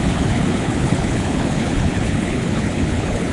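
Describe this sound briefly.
Ocean surf breaking steadily on a sandy beach, with wind buffeting the microphone.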